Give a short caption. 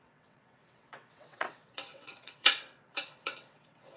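Steel parts and hand tools on a Snapper rider's drivetrain being handled, giving scattered small metallic clinks and taps.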